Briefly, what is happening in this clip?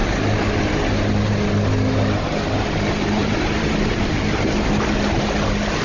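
Small ocean waves breaking and washing up a sandy shore.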